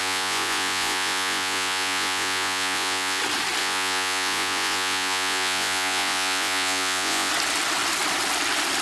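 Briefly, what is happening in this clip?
Muddy water pouring over a concrete culvert lip and splashing into a foaming pool: a steady, unbroken rush.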